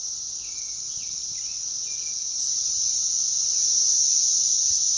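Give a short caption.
Chorus of Brood X periodical cicadas.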